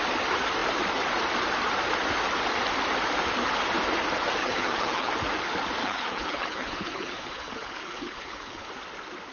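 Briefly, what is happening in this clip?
Steady rush and splash of falling water from pool deck jets streaming into a pool.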